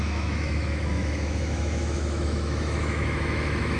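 Diesel generator running with a steady low hum.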